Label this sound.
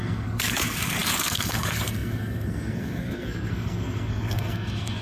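water splash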